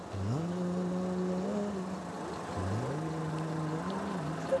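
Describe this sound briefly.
Coach bus diesel engine revving up, holding and dropping back several times.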